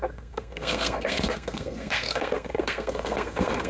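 Cardboard action-figure packaging being opened by hand: a few light clicks, then from about a second in, continuous scraping and rustling as the inner box slides against the outer cardboard.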